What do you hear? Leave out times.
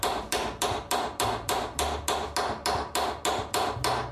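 Hammer tapping a diamond point cold chisel that is cutting a V groove into a steel bar held in a vise, raising a chip.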